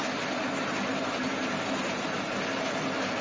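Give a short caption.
Areca nut peeling machine running steadily, a dense, even mechanical noise as it strips the husks from the nuts.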